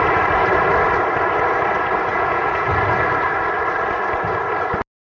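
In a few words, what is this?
hum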